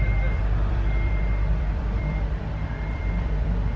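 Steady low machine hum from outdoor machinery, with a faint high beep that comes and goes in short pulses.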